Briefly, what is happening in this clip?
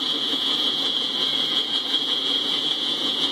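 Norfolk Southern freight train cars rolling past on the rails: a steady rumble and hiss with no distinct clickety-clack, heard through a live camera's microphone.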